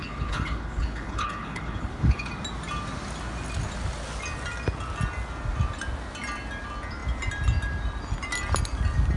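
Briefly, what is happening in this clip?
Scattered, bright chime-like ringing tones, many short notes at different pitches.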